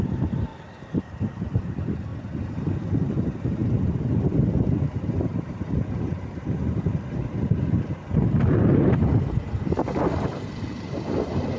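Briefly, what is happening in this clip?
Wind buffeting the phone microphone on a moving motor scooter or motorbike, over steady engine and tyre noise, with irregular gusty surges.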